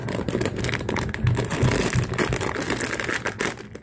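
A clear plastic packaging bag crinkling and crackling as hands work it open, in a run of irregular crackles that dies away at the very end.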